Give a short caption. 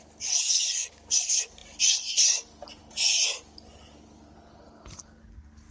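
Sharp hissing breaths pushed out in quick runs, one with each punch while shadowboxing, over a low steady hum.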